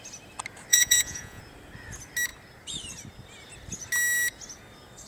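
Eachine E58 drone remote controller beeping as its buttons are pressed: two quick high beeps about half a second in, a single short beep a little later, and a longer beep past the middle.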